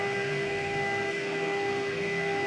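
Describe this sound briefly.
The high-speed spindle of a MillStep PAX6050V2 CNC router running steadily while a small engraving cutter mills a groove in a plastic plate. It makes a constant whine over a steady hiss from the compressed-air nozzles blowing chips off the cut.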